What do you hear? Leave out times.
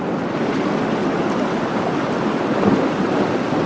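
Small ocean waves washing in over a rocky shoreline and swirling through the gaps between the rocks.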